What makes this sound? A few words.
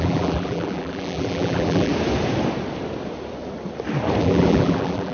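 ocean waves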